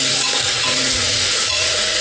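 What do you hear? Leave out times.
Chopped tomatoes, carrot and ginger sizzling in melted butter in an aluminium pressure cooker while being stirred with a spatula. The spatula scrapes and clicks against the pot.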